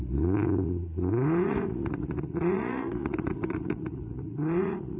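V5 engine revving in a series of throttle blips, its exhaust note rising and falling about four times.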